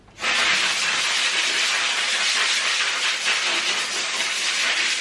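Compressed-air blow gun on a wall-mounted air hose reel letting out a continuous loud hiss of air, starting suddenly about half a second in.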